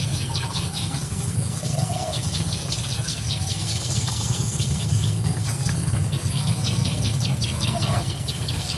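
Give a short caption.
Birds calling outdoors: many short repeated calls throughout.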